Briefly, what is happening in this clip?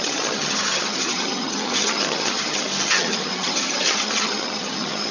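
Sanitaire upright vacuum running steadily on carpet: a constant motor hum with a thin high whine.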